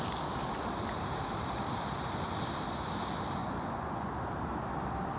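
A firecracker's lit fuse burning down with a steady hiss, with a single crackle just after the start.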